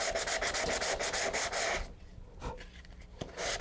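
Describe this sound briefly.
Medium-grit sandpaper on a flat block rubbed in quick, even back-and-forth strokes over a CA-glue-stiffened paper rocket transition, sanding off the overlapping seam.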